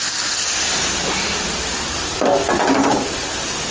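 Chopped vegetables and salt pork sizzling in a hot skillet. About two seconds in, a short clatter of dishes at the sink, several knocks with ringing clinks.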